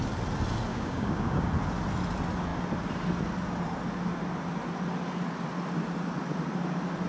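Steady city road traffic: an even wash of passing car engines and tyre noise with a constant low hum underneath.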